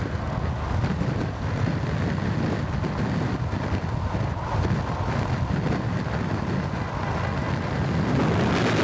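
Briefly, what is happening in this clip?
Strong wind buffeting the microphone, a loud, steady low rumble.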